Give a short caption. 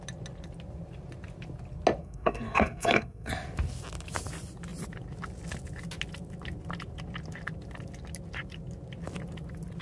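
A cat chewing and crunching its food close to the microphone.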